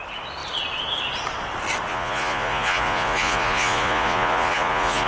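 Steady rush of a shallow creek's running water, growing gradually louder, with a few light clicks scattered through it.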